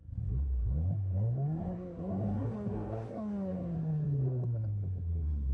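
A car engine revving up and easing off: its pitch rises for about two seconds, holds briefly, then falls away.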